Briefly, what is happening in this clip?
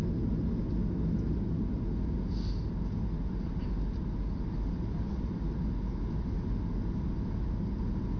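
Steady cabin rumble of a Boeing 737 MAX 8 airliner in flight, with engine and airflow noise heard at a window seat over the wing, flaps extended for the approach.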